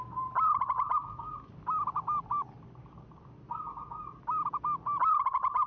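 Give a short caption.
Zebra dove (perkutut) cooing loudly.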